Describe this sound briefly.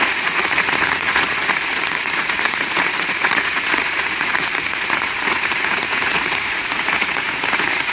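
Heavy rain falling steadily, a dense patter of countless drops hitting surfaces.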